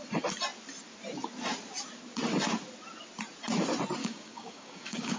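A pen writing on paper: faint, irregular scratches and ticks of the pen strokes.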